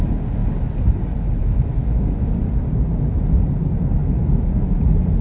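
Steady low rumble of a vehicle driving slowly through floodwater in heavy rain, heard from inside the cabin.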